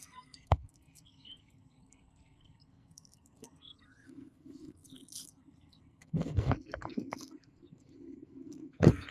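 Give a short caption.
Scattered knocks, clicks and rustles from handling a cast net, as fish are picked out and dropped into a plastic bag.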